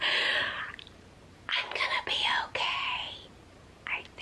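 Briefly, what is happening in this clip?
A woman laughing breathily and whispering, in several short breathy bursts with little voice in them.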